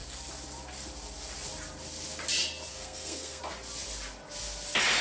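Light steel link chain clinking and jingling as it is handled, then rattling loudly for about a second near the end as it is dropped onto a round steel grill grate.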